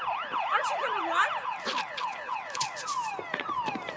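Police car siren sounding, first in fast up-and-down sweeps, then in repeated falling sweeps several times a second.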